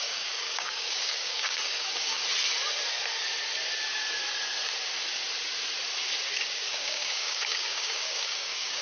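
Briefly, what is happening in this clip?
Outdoor forest ambience.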